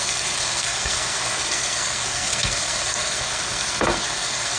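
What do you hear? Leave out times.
Chicken mince sizzling steadily as it fries in hot oil in a pan on medium-high heat, browning.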